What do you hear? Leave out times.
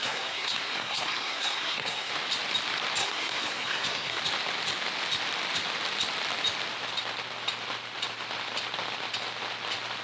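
Steady rain falling.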